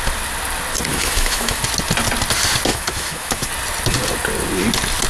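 Typing on a computer keyboard: uneven key clicks, about two a second.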